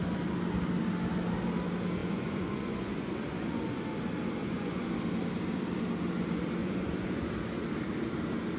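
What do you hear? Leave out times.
Amtrak passenger train standing at the platform, idling with a steady low hum.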